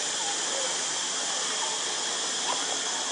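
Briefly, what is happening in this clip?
Steady high hiss of outdoor ambience, with a few faint short chirps and squeaks and a few soft clicks.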